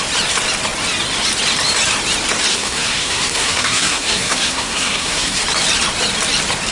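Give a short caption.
Sony AIBO ERS-7 robot dog moving on carpet.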